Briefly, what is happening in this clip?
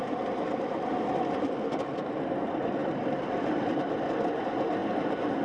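A 7.25-inch gauge coal-fired live-steam locomotive running along its track with a steady mechanical running noise from the engine and wheels, heard from the driver's seat.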